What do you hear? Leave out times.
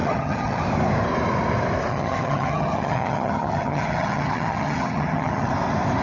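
MagFire+ 500,000 BTU propane weed-burner torch running steadily, its loud, even jet of burning gas held on a wood pile.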